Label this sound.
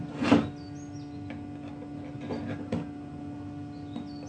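metal parts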